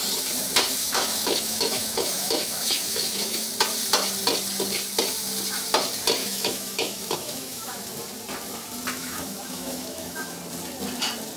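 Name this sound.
wok stir-fry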